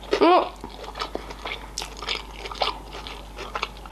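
A person chewing a mouthful of sushi roll close to the microphone, with small wet mouth clicks and smacks. There is one short voiced sound about half a second in.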